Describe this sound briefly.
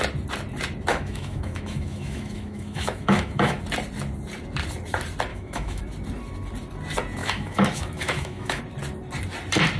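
A tarot deck being shuffled by hand: a steady run of soft card clicks and slides, with a few sharper clicks along the way.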